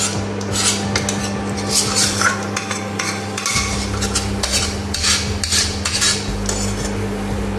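Steel spoon scraping and clinking against metal pots as cooked khichdi is scraped out of one pot into a pan of spinach puree, in many short, uneven strokes.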